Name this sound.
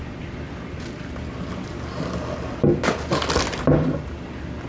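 packaging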